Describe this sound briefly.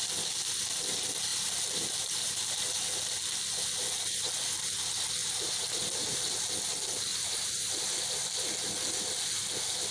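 Pork pieces sizzling as they fry in a little groundnut oil in a frying pan.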